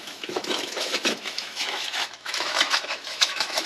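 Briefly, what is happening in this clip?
Packaging rustling and crinkling as produce is handled and lifted out of a delivery box.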